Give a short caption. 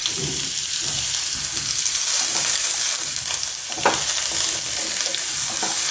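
Chopped onion and curry leaves sizzling in hot coconut oil in a non-stick frying pan, stirred with a wooden spatula that scrapes and taps against the pan.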